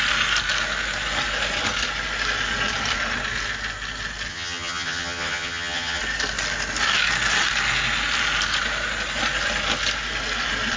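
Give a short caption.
Two battery-powered toy cars running around a plastic racing track.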